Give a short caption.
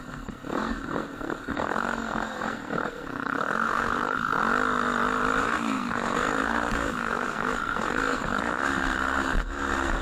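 Quad bike (ATV) engine under way, its revs rising and falling again and again as it is ridden over rough sandy ground, heard from the rider's helmet.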